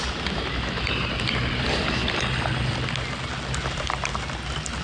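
Bow-mounted electric trolling motor humming steadily, with raindrops ticking irregularly on and around the boat.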